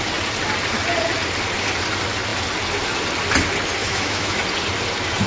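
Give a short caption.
Oil sizzling steadily as beef koftas shallow-fry in a frying pan.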